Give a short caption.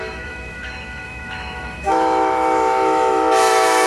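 Air horn of an Amtrak GE P42DC locomotive blowing the grade-crossing signal: long, long, short, long.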